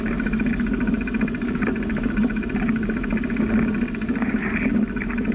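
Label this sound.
bicycle ride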